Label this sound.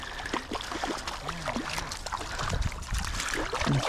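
stream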